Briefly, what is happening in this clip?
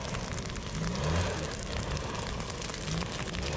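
Two-stroke engine of a Stihl backpack blower running hard and revving up in several short blips while its blast is turned on a grass fire. Dense hiss and small crackles from the burning dry grass run underneath.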